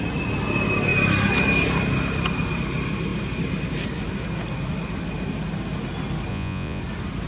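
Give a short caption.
Outdoor background of steady low traffic rumble.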